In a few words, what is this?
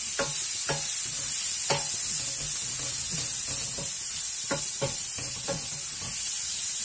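frying pan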